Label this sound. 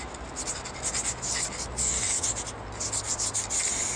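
paint spray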